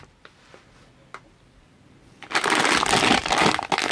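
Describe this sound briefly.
Plastic sweet bag crinkling as it is handled.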